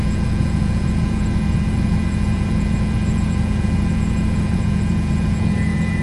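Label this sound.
hum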